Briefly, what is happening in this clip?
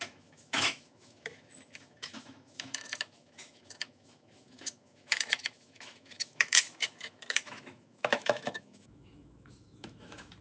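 Light metallic clinks and knocks as an aluminium channel and other metal parts are handled and set down on a plate.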